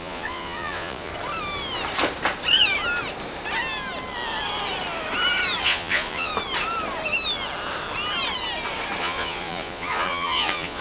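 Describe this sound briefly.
Nine-day-old Oriental longhair kittens mewing: many short, high squeaks that rise and fall, several kittens calling over one another.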